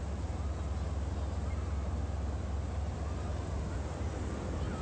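Steady wash of ocean surf with a low wind rumble on the microphone.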